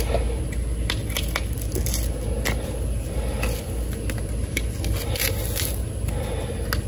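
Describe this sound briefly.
Small, irregular scrapes and clicks of a thin tool picking old double-sided adhesive off the back of a motorcycle air-cleaner badge.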